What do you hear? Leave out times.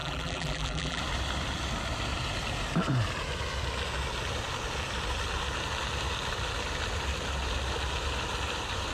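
Spinning reel whirring steadily as it is cranked on a slow lure retrieve, over the continuous splashing of a pond fountain.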